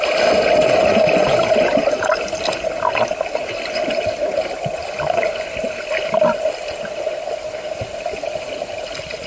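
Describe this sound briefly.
Underwater sound picked up by a camera just below the sea surface: muffled sloshing and gurgling water with a steady hum and a few sharp clicks.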